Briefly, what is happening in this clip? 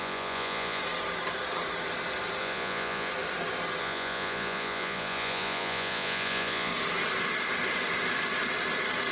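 Handheld hair dryer blowing steadily on its lowest setting, pushing wet acrylic paint across a pour.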